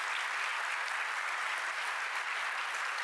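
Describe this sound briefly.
Large audience applauding steadily, a dense, sustained clapping that neither swells nor fades. Some listeners are rising to their feet as they clap.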